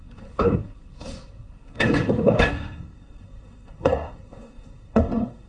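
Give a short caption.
Kitchen clatter as items are handled and set down on a counter.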